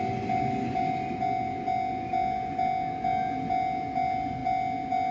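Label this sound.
crossing bell and train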